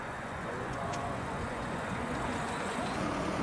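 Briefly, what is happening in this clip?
Road traffic: a motor vehicle's engine hums steadily.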